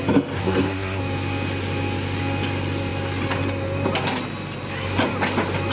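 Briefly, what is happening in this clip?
Backhoe loader's diesel engine running steadily.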